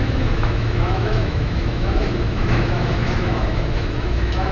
Dàtóng Rd, Danshui District - Crossing walking in the hospital